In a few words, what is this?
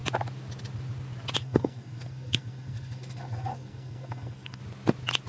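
marker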